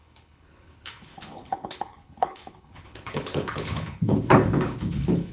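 Small wet dog moving about in a bathtub: claws clicking and tapping on the tub floor, then a louder flurry of movement for about two seconds near the end.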